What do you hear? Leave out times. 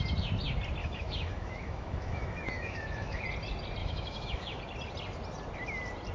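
Small songbirds singing: chirps and fast trilled phrases that come in three bouts, over a low rumble that swells and fades.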